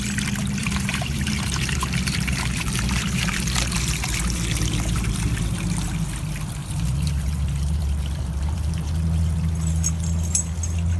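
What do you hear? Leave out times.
Small garden water fountain trickling and splashing steadily, over a low hum.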